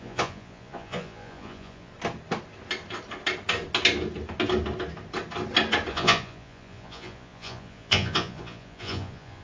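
Scattered light clicks and taps of metal pipe fittings and tools being handled while new seals are fitted to a combi boiler's pipe connections.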